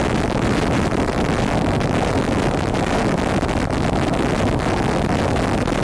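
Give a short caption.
Honda Deauville NT650V V-twin motorcycle ridden at a steady cruising speed: a loud, even drone of engine and road noise mixed with heavy wind rush on the mounted microphone.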